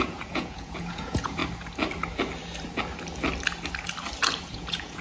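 Close-up eating of wide flat noodles: wet chewing and slurping, with a string of irregular lip smacks.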